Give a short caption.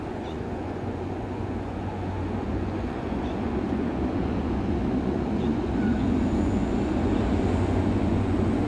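Engine of a bus on the road.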